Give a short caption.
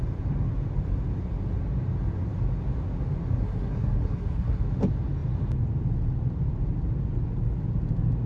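Steady low rumble of a car's road and engine noise at motorway speed, heard from inside the cabin.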